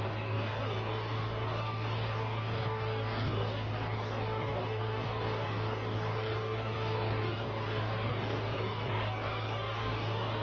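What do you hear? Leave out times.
International 460 gas tractor's six-cylinder gasoline engine running steadily at a constant speed, a continuous low hum.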